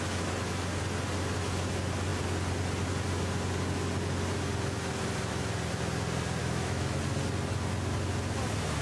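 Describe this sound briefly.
Tow boat's engine running steadily under a constant wash of water and wind noise.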